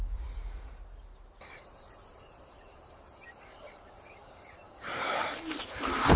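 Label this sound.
animal roar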